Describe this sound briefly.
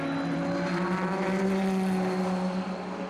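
Chrysler Viper GTS-R racing car's V10 engine on track, pitch climbing and dropping as it changes gear through the corners.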